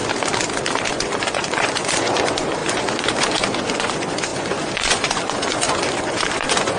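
Wood fire in a fireplace crackling over a soft steady hiss, with scattered pops; two louder pops come about four and a half seconds in and near the end.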